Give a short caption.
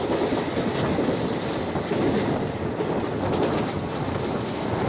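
Indian Railways passenger coach running along the track, heard from on board: a steady rumble of steel wheels on rail with a clatter over the joints.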